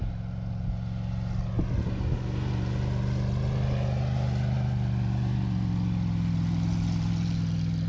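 Dune buggy engine running steadily as the buggy drives up a sand dune. Its pitch holds nearly level, shifting slightly about five and a half seconds in.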